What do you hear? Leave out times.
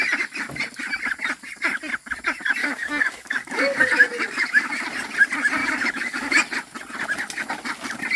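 A flock of farm poultry calling.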